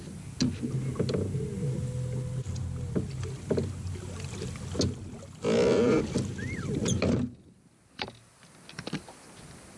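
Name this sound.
outboard motor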